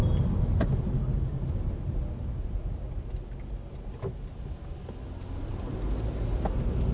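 Cabin noise of a Toyota Isis 2.0-litre four-cylinder minivan driving in town: a steady low engine and road rumble that eases off through the middle as the car slows for a turn and builds again near the end as it pulls away. A few faint clicks.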